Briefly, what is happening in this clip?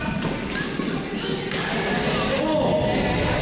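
Badminton rackets striking a shuttlecock in a doubles rally.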